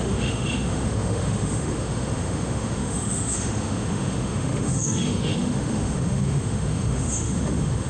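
Small wild birds chirping: short, thin, high notes, some falling in pitch and some in quick pairs, every second or two over a low, steady outdoor background noise.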